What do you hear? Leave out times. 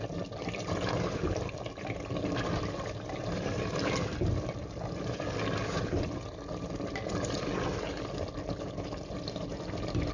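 Chicken korma gravy sizzling in a clay matka as it is stirred with a spatula, with repeated knocks and scrapes of the spatula against the clay pot.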